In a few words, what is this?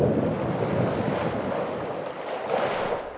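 tackle box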